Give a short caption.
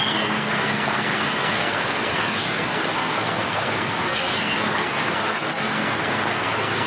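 Red-winged blackbirds singing.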